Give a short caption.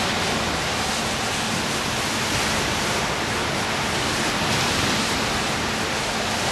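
Small, gentle surf breaking and washing up the beach.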